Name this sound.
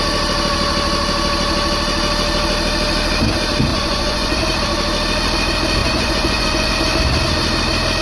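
outboard engine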